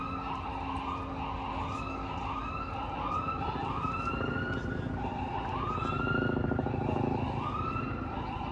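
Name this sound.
siren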